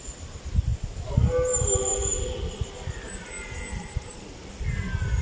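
Deer stags roaring in the autumn rut: several drawn-out pitched calls starting about a second in, the last one falling in pitch near the end, over a low rumble on the microphone.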